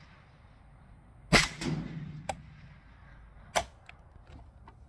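Suppressed PTR 91 .308 rifle firing a shot about one and a half seconds in, with a short ringing tail and a second clack from the action right after. A single click follows, then another sharp crack near the end with a few light metallic clicks.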